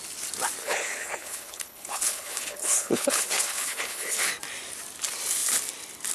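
Dry leaves and twigs crackling and snapping as a person crawls and scrambles through forest undergrowth, in an irregular run of short sharp crackles and rustles.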